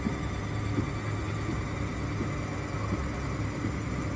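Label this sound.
factory machine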